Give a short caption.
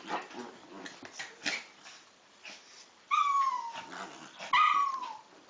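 Havanese dogs play-barking as they wrestle.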